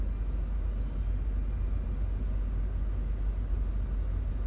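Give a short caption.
Inside an RER commuter train carriage standing at a station: a steady low rumble from the train.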